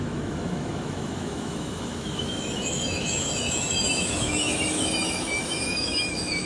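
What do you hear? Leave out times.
Coaches of a passenger train rolling past a platform, with a steady rumble of wheels on the rails.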